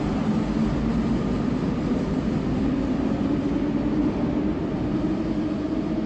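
RER B electric multiple unit running away from the platform into the tunnel, a steady low motor and wheel hum that starts to fade near the end.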